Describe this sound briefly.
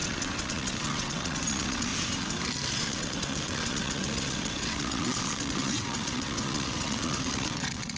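Dirt bike engines running close by, the revs rising and falling unevenly as the bikes pick their way along a tight trail.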